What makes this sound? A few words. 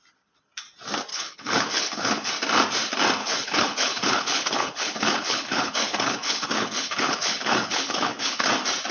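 food chopper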